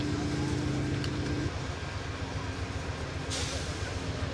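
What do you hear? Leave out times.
Amtrak Cascades diesel locomotive idling while stopped on the track, a steady low hum.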